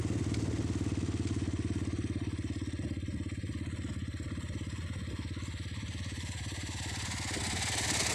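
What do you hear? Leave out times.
Motorcycle engine running at a steady speed while riding, a constant low hum.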